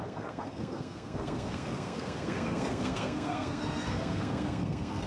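Wind buffeting a phone microphone over a steady low rumble, with voices of people nearby.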